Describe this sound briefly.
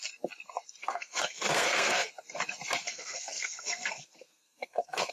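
Sugar bag rustling and crinkling as sugar is scooped out with a measuring cup, with scattered clicks and knocks.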